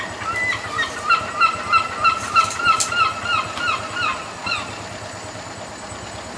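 A bird calling a run of about fourteen short honking notes, about three a second, fading out about five seconds in.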